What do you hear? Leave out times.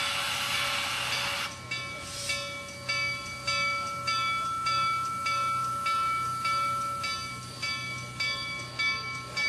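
Reading 2102 steam locomotive.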